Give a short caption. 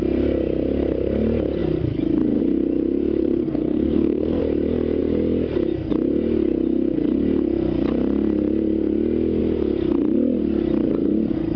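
Honda dirt bike engine running hard as the bike is ridden along a rough dirt trail, its revs rising and falling constantly as the throttle is worked.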